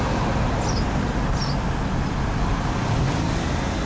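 Steady road and engine rumble heard from inside a moving car's cabin.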